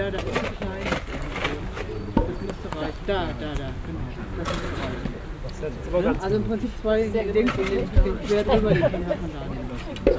grube louise, digging a hole and conversations